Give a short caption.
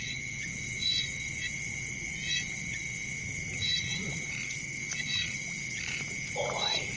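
Night chorus at the water's edge: a steady high trill of insects.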